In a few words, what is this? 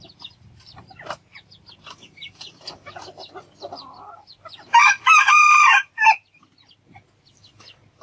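rooster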